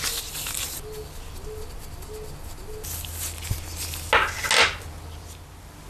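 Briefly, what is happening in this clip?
Sandblasting cabinet's blast gun blasting a rusty metal part.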